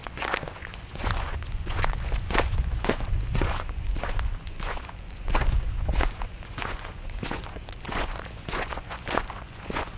Sound effects > Human sounds and actions
Some steps on small gravel / dust road at night. low level ambient sounds also discernible. Unprocessed sound made with Zoom recorder